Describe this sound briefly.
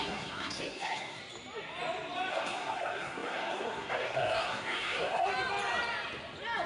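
A basketball bouncing on a gym court, with spectators' voices and shouts in a large echoing gym.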